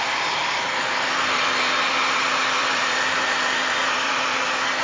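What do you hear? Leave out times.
Handheld hair dryer blowing, a steady rush of air with a steady hum beneath it.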